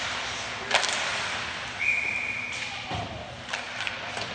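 Ice hockey play: sharp cracks of stick and puck, a single short steady referee's whistle blast about two seconds in, then a dull thump against the boards.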